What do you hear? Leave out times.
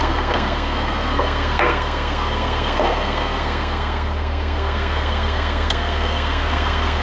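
Diesel truck engine idling steadily, a deep, even rumble, with a few scattered sharp clicks and knocks.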